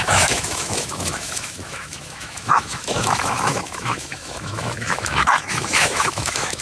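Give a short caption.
Boston Terriers vocalising while play-fighting: a run of short barks and yips.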